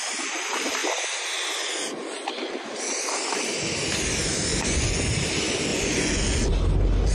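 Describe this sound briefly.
Aerosol spray paint can hissing as paint is sprayed onto a wall, in long passes with a few short breaks.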